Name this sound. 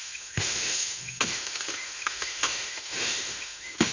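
harvesting pole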